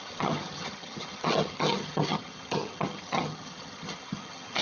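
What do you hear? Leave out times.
Metal spatula scraping and clacking against a wide steel pan in quick, irregular strokes, over a steady sizzle of chopped meat frying.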